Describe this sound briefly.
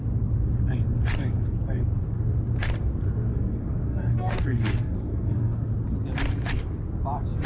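Baitcasting rod and reel being worked during a cast and retrieve.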